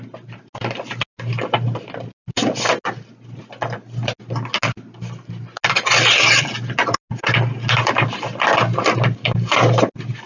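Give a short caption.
Paper rustling and crinkling as a bid envelope is opened and its pages handled on a desk.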